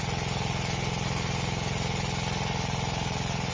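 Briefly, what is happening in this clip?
A pump motor running with a steady, unbroken hum.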